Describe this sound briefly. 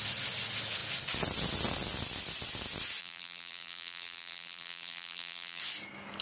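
Cooking sounds: pots and utensils clinking over a faint steady hum.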